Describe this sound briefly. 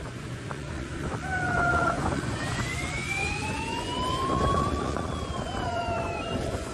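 Motorcycle engines running among a crowd of riders.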